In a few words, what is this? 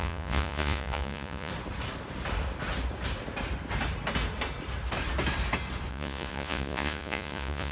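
freight train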